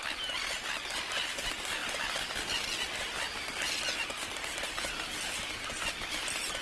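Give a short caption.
Breeding colony of crested terns, mostly greater crested terns, calling all at once.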